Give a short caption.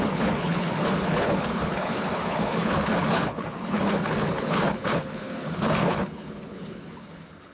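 Toyota Land Cruiser driving on a rough gravel track, heard from inside the cabin: tyre and road noise with crackling stones and frequent knocks.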